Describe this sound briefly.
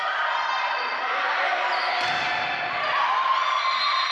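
A volleyball being struck during a rally, heard as a few dull thumps, over continuous shouting and calling from players and spectators.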